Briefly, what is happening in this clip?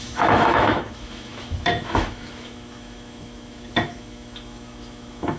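Scattered taps and clinks of a bowl and utensils over a steady hum as herring are dredged in ground oats.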